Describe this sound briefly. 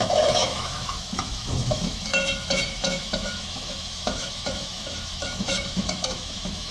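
Chicken pieces sizzling as they fry in oil with nihari spice mix in a metal pot, while a spatula stirs and scrapes them round the pot with irregular knocks against its side.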